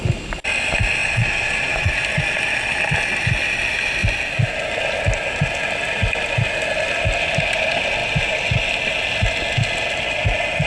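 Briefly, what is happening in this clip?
Muffled underwater sound heard through a camera's waterproof housing.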